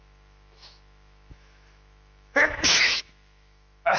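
A man sneezing once, loud and sudden, about two and a half seconds in, over a faint steady mains hum.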